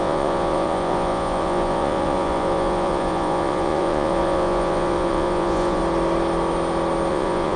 Museum of Contemporary Art, Zagreb, Croatia - acousmatic noise